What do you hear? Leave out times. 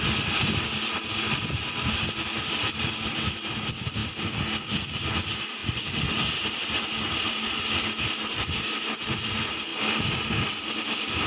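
Oxy-acetylene torch flame running steadily as it heats a ship propeller blade for repair: a constant hiss with an uneven low rumble under it.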